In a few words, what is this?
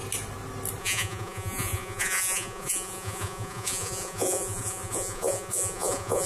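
mixing bowl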